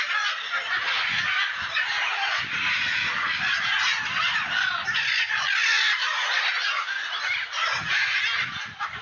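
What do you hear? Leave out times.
A large flock of macaws, mostly green-winged macaws, squawking over one another in a continuous chorus of loud, harsh calls.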